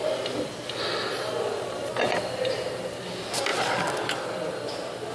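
A few sharp clicks and taps of handling noise from small repair tools and the handheld camera phone, the loudest a quick pair about one and a half seconds in, over a low murmuring background.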